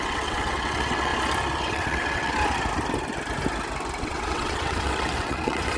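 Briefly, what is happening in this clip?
Diesel tractor engine running steadily.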